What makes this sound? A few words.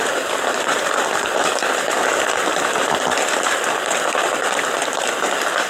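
red deer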